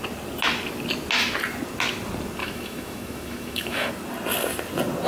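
Close-up chewing and mouth sounds of someone eating tteokbokki, soft chewy rice cakes in sauce. There are three sharp clicks between about a half and two seconds in, and softer wet chewing near the end.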